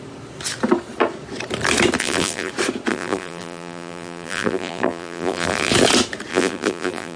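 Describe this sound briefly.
Tarot deck being shuffled by hand.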